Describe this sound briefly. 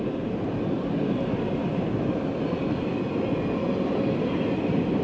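Autorack cars of a CSX freight train rolling past a grade crossing, the wheels on the rails making a loud, steady, unbroken noise, heard from inside a car.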